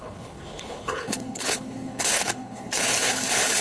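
Electric arc welding on steel: a steady welder hum starts about a second in, with bursts of arc hiss and crackle, the longest near the end.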